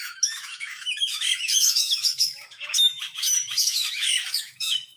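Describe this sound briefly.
A mixed flock of aviary birds chirping and squawking together. The calls overlap densely and drop out briefly a few times.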